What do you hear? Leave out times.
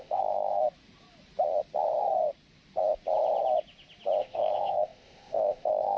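Spotted dove cooing.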